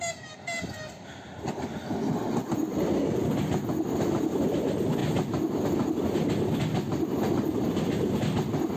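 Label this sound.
train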